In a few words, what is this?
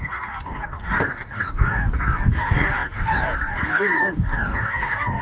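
geese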